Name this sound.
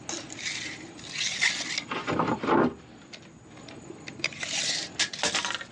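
circular saw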